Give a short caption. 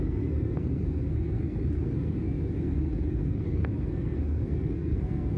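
Steady, low-pitched cabin noise of a Boeing 737 MAX 9 on approach, heard from a window seat inside the cabin: engine and airflow noise that does not change.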